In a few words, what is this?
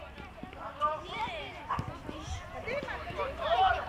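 referee whistle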